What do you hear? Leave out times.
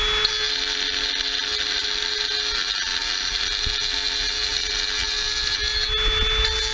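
Dremel rotary tool with an eighth-inch ball-nose carbide end mill running at high speed, a steady high whine, as it grinds out a crack in a two-stroke dirt-bike crankcase half to cut a channel for a weld. A few short scrapes break in as the bit bites.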